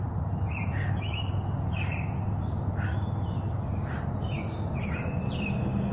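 Bird chirping in short calls about once a second, over a steady low background hum.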